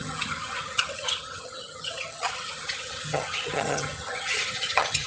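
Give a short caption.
A person chewing vegetables: faint, irregular wet crunches, clicks and smacks.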